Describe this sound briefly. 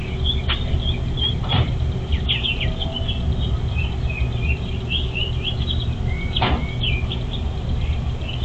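Small birds chirping in many quick, short high notes throughout, over a steady low rumble.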